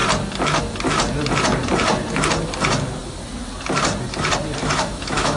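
Industrial sewing machine stitching through a leather sandal, its needle stroking in even clicks about three a second, with a short pause about halfway before it starts again.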